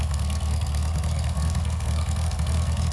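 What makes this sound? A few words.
car engine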